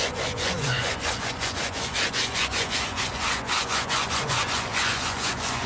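A wet sponge scrubbed back and forth against a fresh cement patch, a scratchy rubbing in quick even strokes several times a second. This is the final sponging that fills the pinholes in the cement surface.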